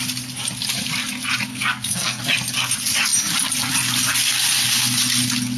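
Two dogs play-fighting and chasing each other over grass and dry leaves: dog vocal noises over a busy run of quick scuffling and rustling, loudest about three and a half to four and a half seconds in.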